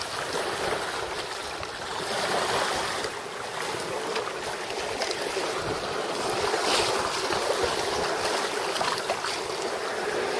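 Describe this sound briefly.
Steady wind blowing across the microphone, with choppy lake waves washing against a rocky shore.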